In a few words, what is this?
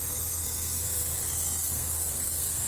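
water spray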